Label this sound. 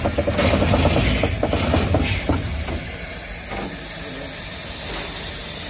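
steam locomotive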